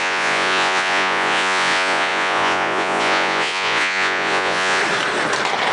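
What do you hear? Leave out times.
Ice hockey play: skate blades scraping the ice and sticks clacking on the puck in a steady clatter, with the constant noise of the rink.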